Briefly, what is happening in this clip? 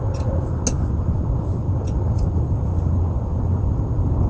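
A steady low mechanical hum, with a few sharp clicks of a metal dental instrument being handled and set down on the bench.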